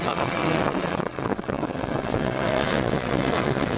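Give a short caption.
Jet engines of a twin-engine narrow-body airliner climbing out after takeoff and passing overhead.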